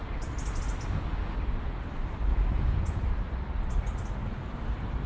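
Small birds chirping in short clusters of rapid, high notes every second or two, over a steady low rumble.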